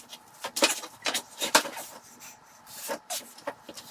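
A heavy power feeder being hauled up and carried by hand: a string of short knocks and rattles from its metal parts, mixed with strained, effortful breathing.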